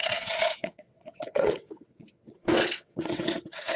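Hands handling a plastic LEGO set container: scraping and rustling plastic in short bursts, with one sharp plastic click or snap a little past halfway.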